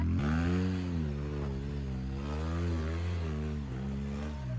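Side-by-side UTV engine revving up and down under load as it crawls up a rock ledge, the engine note rising and falling several times with the throttle, dipping low near the end before picking up again.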